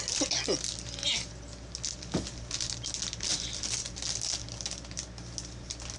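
Plastic jelly bean bag crinkling in irregular bursts as it is worked at by hand and then with the teeth to tear it open.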